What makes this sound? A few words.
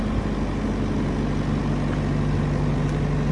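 diesel engine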